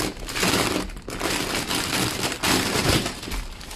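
Clear plastic wrap and small plastic bags of diamond-painting drills crinkling in irregular bursts as the wrap is pulled off the rolled bundle and the bundle is laid out. The crinkling is loudest in the first half and thins out near the end.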